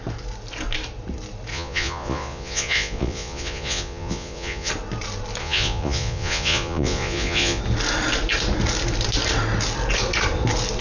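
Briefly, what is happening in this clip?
Wet, high-hydration pizza dough being kneaded by hand with oil on a worktop: a run of irregular sticky, wet smacks and squishes as the dough is worked and takes up the oil. A faint steady low hum sits underneath.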